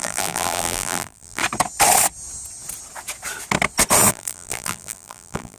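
Milwaukee cordless impact driver run in several short bursts, backing out the screws that hold a car's plastic under-engine splash guard.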